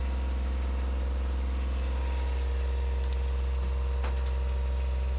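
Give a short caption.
Engine-room machinery running with a steady low drone and constant hum, like an engine at idle. A few faint metal ticks from hand tools working a seized clamp in a vise come through it now and then.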